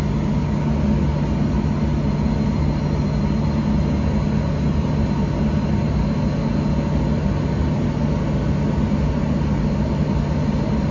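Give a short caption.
Boeing 737-800 cabin noise during taxi: the CFM56-7B engines at idle thrust making a steady low rumble and hum, with a faint high whine above it.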